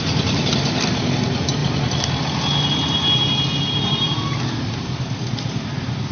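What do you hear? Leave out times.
Steady low hum of a motor vehicle running, with a few brief high-pitched tones that come and go and some light clicks.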